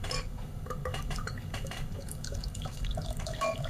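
Beer being poured from a bottle into a glass: liquid splashing and gurgling, with many small clicks and pops. A sharper glassy clink comes near the end.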